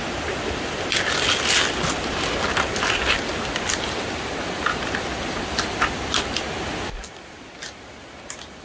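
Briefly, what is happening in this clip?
Handling sounds of plastic sheeting and tape being pinned to a rubber tree's bark.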